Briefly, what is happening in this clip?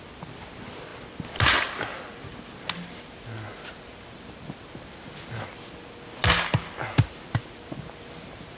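An axe splitting firewood on a chopping block.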